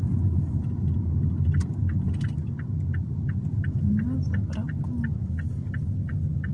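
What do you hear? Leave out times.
Steady low road and engine rumble inside a moving car's cabin.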